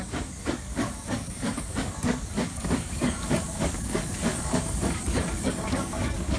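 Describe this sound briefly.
Detroit & Lima Northern 4-4-0 steam locomotive working a passenger train, its exhaust chuffing in a steady rhythm that grows louder as it approaches.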